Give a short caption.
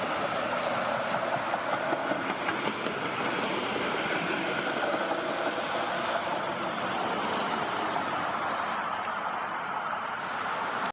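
Steady road traffic on a busy multi-lane highway, a continuous noise of passing vehicles and tyres.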